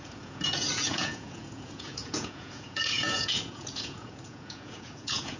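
A steel spoon scraping and clinking in a stainless-steel bowl while scooping up curd raita, with a ringing metallic tone. It comes in three bursts: one about half a second in, a louder one about two and a half seconds in, and a shorter one near the end.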